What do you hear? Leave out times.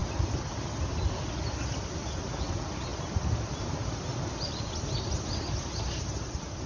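Steady outdoor background noise with a low rumble and a few soft low thumps.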